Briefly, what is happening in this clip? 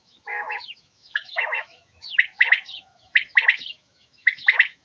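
Quail calling.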